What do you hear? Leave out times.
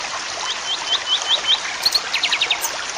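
Birds calling in short repeated chirp series.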